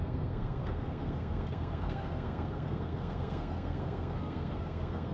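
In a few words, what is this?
aircraft engine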